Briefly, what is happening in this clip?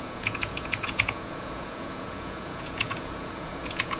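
Computer keyboard typing: runs of quick key presses in bursts with short pauses between them, over a steady low background hum.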